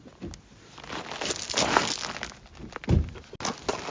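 Feathers rustling and gravel crunching underfoot as a dead grouse is stood on by its wings to be pulled apart and breasted, with a dull thump about three seconds in.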